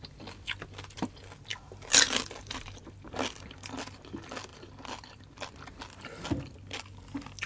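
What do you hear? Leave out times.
Close-up eating sounds of two people biting and chewing roast suckling pig.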